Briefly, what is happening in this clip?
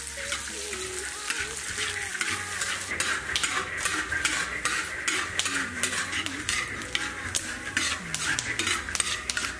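Raw peanuts stir-frying in oil in a large wok.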